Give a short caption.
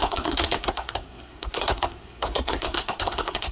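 Typing on a ROYCHE Disney Mickey Mouse retro membrane keyboard with round typewriter-style keycaps.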